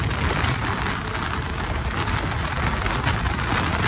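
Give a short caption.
Wind rushing and buffeting over the microphone of a Kawasaki Ninja 600 sport bike at highway speed, with the engine running underneath.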